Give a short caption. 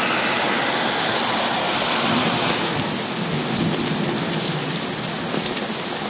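Heavy rain pouring down.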